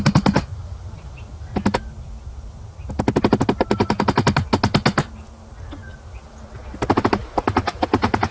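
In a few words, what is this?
clicking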